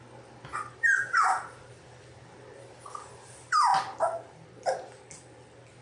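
Two-and-a-half-week-old Labrador retriever puppies whimpering and yelping: short, high cries that fall in pitch, in two clusters, about half a second in and about three and a half seconds in.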